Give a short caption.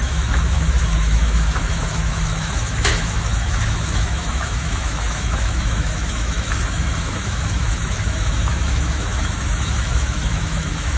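Pot of soup boiling steadily on the stove, a continuous bubbling.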